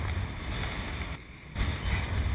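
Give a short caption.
Wind buffeting the microphone over the rush and splash of water along a wooden boat's hull as it speeds through choppy sea under kite pull.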